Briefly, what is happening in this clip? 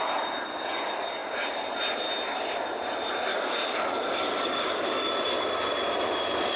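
McDonnell Douglas MD-82 jet airliner, with its rear-mounted Pratt & Whitney JT8D turbofans, landing.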